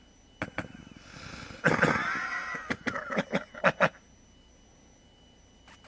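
Close-miked wordless sounds from a man: two light clicks, a loud brief vocal noise with a wavering pitch about one and a half seconds in, then a quick run of sharp clicks and smacks.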